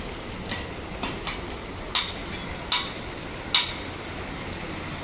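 Steady hiss of rain falling on wet concrete, with sharp metallic clinks every second or so as steel cane-carrier chain links and parts are handled and knocked together; the loudest clinks come about one and a half, two and a half and three and a half seconds in.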